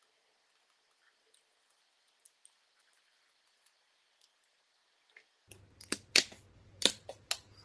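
A plastic water bottle is handled, and it gives off a quick cluster of sharp crackling clicks about six seconds in. Before that there are only a few faint light ticks.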